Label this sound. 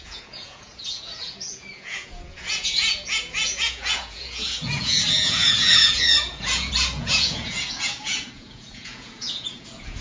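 parrot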